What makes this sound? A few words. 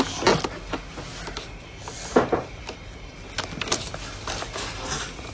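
snowboard binding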